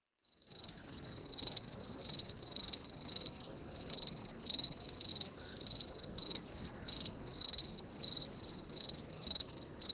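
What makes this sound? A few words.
cricket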